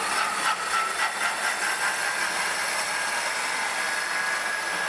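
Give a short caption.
Starter motor spinning up the compressor and turbine rotors of a J34 turbojet cutaway model, with no fuel or combustion.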